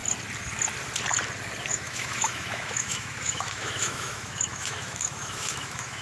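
Footsteps through shallow standing rainwater and wet grass in a waterlogged banana field, uneven steps with splashing. A faint high-pitched chirp repeats about twice a second throughout.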